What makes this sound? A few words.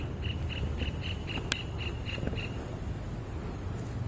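animal call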